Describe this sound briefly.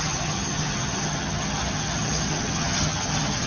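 Steady outdoor background noise: a constant hiss like wind or distant traffic, with no single clear source standing out.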